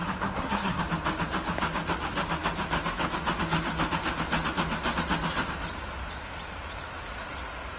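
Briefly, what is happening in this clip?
Distant steam locomotive working.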